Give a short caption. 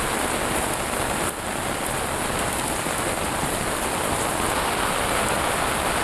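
Heavy rain pouring steadily onto leaves and a concrete path, driven by wind.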